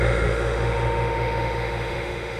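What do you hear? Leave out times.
Senco 1-gallon oil-free quiet air compressor switching on with a click and running steadily: an even motor hum with a fast, regular pulse.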